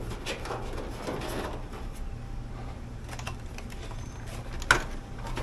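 Light plastic clicks and taps as an LG dryer's front control panel is wiggled down onto its tabs and groove, with one sharper click about four and a half seconds in, over a low steady hum.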